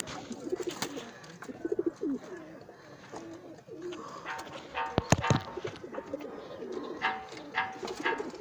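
Domestic pigeons cooing in low, warbling coos, with short higher chirps repeating through the second half and a sharp knock about five seconds in.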